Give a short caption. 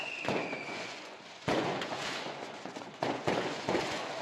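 Fireworks and firecrackers going off all around in a dense, continuous run of sharp bangs and crackles. Short whistles falling in pitch come through several times.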